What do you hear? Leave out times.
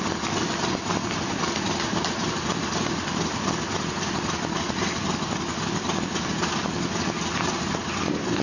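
Motorcycle engines idling steadily.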